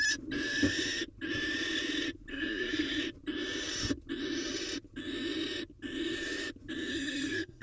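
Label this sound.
barn owl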